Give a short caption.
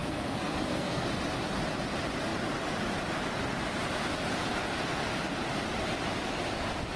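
Ocean surf breaking and washing, with wind rushing over the microphone.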